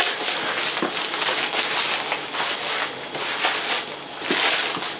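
Bubble wrap crinkling and rustling as it is handled and pulled from a parcel, with one sharp knock just at the start.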